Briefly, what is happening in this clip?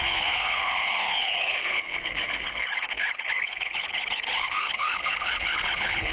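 Brushless electric motor and drivetrain of a Traxxas Slash RC truck whining, the pitch rising as the truck speeds up and falling as it slows, several times over, over a low rush of tyre and wind noise on the on-board camera.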